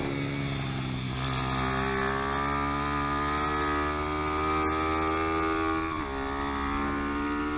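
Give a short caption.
Small motorcycle engine heard from on board, its pitch climbing under acceleration and falling off again, over and over, as the bike is ridden hard around a track.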